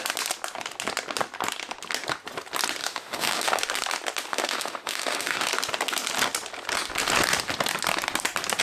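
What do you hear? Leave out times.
A foil-lined Calbee potato chip bag crinkling and crackling as hands open and handle it, with the chips shifting inside.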